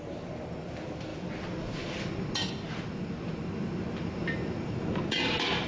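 Aluminium woks and a metal ladle clinking and clanking together as oil is poured from one wok into another: a sharp metallic knock about two and a half seconds in, and a louder ringing clank near the end.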